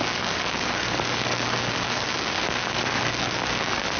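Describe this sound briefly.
Surface noise of an early sound-film soundtrack.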